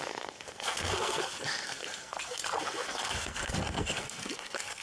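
Water splashing and sloshing at the surface as a small hooked chain pickerel thrashes close to shore, with scattered clicks.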